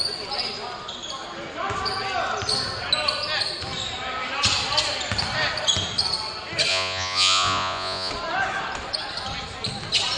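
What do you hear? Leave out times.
A basketball dribbled on a hardwood gym court during live play, with scattered voices of players and spectators, echoing in a large gymnasium.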